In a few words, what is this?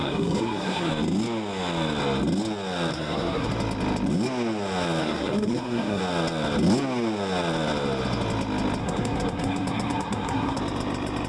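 motorcycle engine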